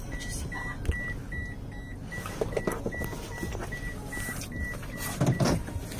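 A car's warning chime beeping steadily at one pitch, about two and a half beeps a second, stopping about five seconds in, followed by a couple of loud bumps inside the car.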